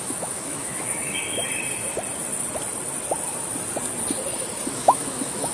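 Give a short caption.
Forest ambience: a steady high-pitched insect drone over a soft hiss, with scattered light clicks.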